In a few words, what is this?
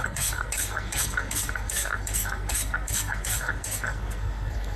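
spray bottle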